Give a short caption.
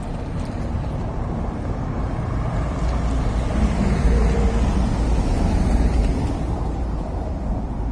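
Car driving past on wet cobblestones.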